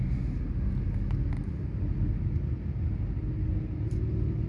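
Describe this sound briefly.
Steady low rumble.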